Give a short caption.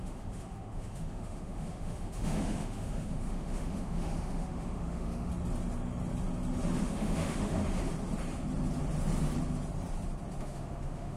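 Diesel engine of a VW 26.330 OTA city bus heard from inside the cabin while the bus drives, a continuous drone whose pitch shifts as it goes. There are a few short noisy bursts.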